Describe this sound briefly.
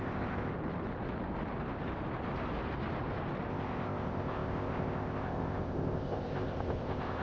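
Steady wind buffeting on the microphone of a camera riding on a moving road bike, a loud, deep, even noise.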